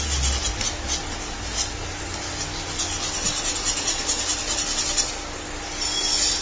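Wire whisk beating a runny tapioca-flour and coconut-milk batter in a bowl: quick rhythmic scraping strokes against the bowl, with a single sharp tap near the end.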